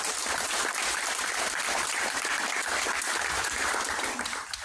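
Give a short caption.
Audience applauding.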